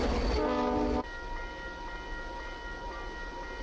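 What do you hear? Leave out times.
ALCO diesel locomotives passing close with a loud low rumble.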